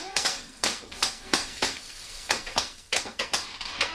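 An irregular series of sharp taps or clicks, a few a second.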